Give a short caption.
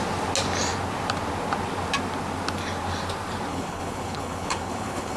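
A baby sucking milk from a plastic feeding bottle: sharp, irregular clicks from the teat, about eight in all, over a steady low hum.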